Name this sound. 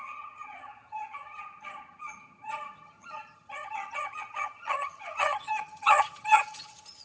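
hound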